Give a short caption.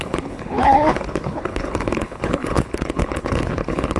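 Bicycles rolling over a bumpy dirt track, with a dense, irregular crackling and rattling from the tyres and bike.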